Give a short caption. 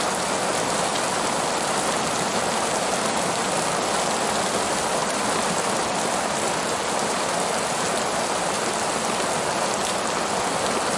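Heavy rain falling steadily on a parking lot, an even, unbroken hiss of drops on pavement.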